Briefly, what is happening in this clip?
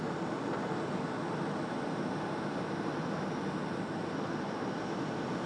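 Steady cabin noise inside a Boeing 757 airliner descending: the turbofan engines' hum blended with the rush of air past the fuselage, with a faint steady whine on top.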